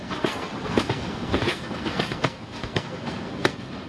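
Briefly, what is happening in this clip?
A train running past, its wheels clattering rapidly over the rail joints with a continuous rumble underneath.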